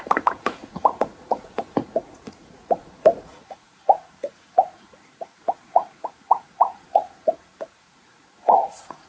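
Bubbles of a silicone pop-it fidget toy pressed in one after another with the fingertips: a string of short, soft pops, each dipping slightly in pitch, at about two to three a second, with one louder pop near the end.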